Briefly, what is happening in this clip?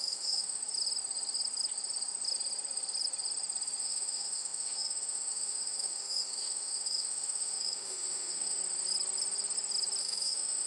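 A steady chorus of insects in summer vegetation.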